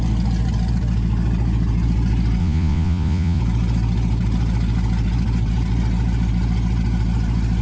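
Jeep Grand Cherokee Trackhawk's Whipple-supercharged 6.2-litre Hemi V8 idling steadily, loud and close.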